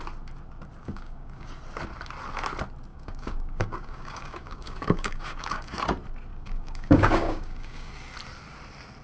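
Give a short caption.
Foil trading-card pack wrappers being torn open and crinkled, a series of sharp rips and crinkling bursts, along with a cardboard hobby box being handled.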